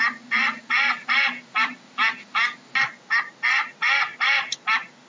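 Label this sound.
duck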